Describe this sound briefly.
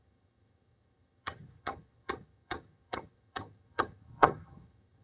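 Hammer driving a nail into sheet-metal roofing.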